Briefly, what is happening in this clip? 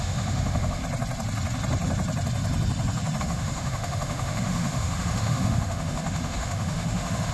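CH-47 Chinook helicopter running on the ground: a loud, steady rush and rumble of turbines and turning rotors.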